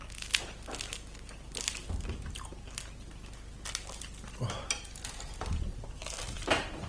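Crisp crust of a sourdough loaf crackling and snapping as a piece is torn apart by hand, in scattered sharp cracks; near the end the bread is bitten into.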